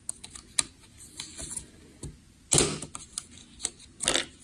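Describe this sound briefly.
Scattered sharp plastic clicks and soft scraping as a flat plastic pry tool works under a Logitech MX Keys keycap, sliding along its edge and popping the clips and metal stabiliser bar loose.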